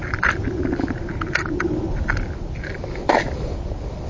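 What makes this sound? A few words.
plastic container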